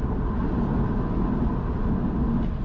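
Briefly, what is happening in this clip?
Porsche 911's flat-six engine running at a steady cruise with continuous road and tyre noise. The engine note rises briefly a few times.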